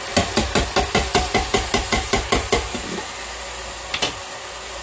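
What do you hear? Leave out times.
A tin can of tomato sauce tapped repeatedly against a stainless steel pot to shake out the last of the sauce.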